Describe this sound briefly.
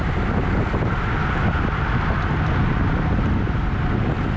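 Steady wind rushing over the microphone at road-racing speed, over a low rumble of bicycle tyres on the road.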